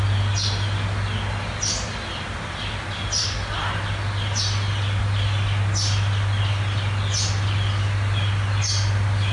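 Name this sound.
bird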